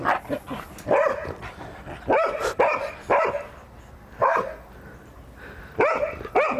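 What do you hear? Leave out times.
A dog barking repeatedly in short ones and twos.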